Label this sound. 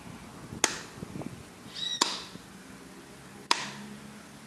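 hand slap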